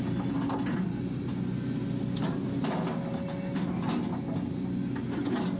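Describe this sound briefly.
Case 250D excavator heard from inside its cab, its diesel engine running steadily under digging load. A higher whine comes and goes, and several short knocks sound as the bucket works the trench.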